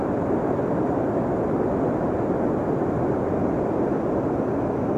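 Steady rushing of fast, foaming river water, an even roar that does not change.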